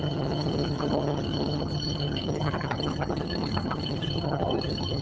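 Motorcycle engine running steadily while the bike is ridden along.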